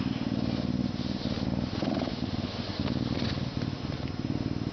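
A lynx purring steadily while being stroked and scratched, with a fast rumbling pulse that swells and eases in waves and is briefly louder about two seconds in.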